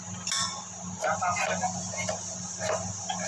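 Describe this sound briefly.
Small kitchen knife chopping peeled garlic cloves on a cutting board.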